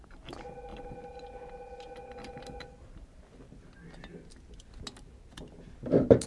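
Small clicks and taps of screws being handled and set by hand into the plastic drive cap of a Clack WS2 softener valve, with a louder knock about six seconds in. A faint steady tone runs for about two seconds near the start and comes back near the end.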